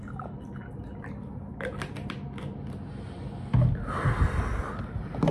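Water poured from a bottle into a small glass of neat rum: a few light clicks of handling, then a short splashing pour about three and a half seconds in lasting about a second, and knocks as the bottle is set down on the wooden table near the end.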